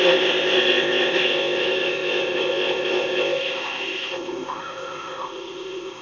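800 W spindle of a mini CNC router running with an end mill in an aluminium workpiece held on the rotary fourth axis: a steady whine with several held tones. It drops away about three and a half seconds in, leaving a quieter machine hum.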